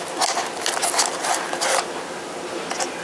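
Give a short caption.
Scattered sharp clicks and short crinkly rustles of hands handling the wiring, plastic connectors and foam airframe of a small RC plane.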